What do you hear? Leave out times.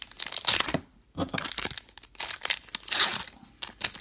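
A trading card pack's wrapper being torn open and crinkled by hand.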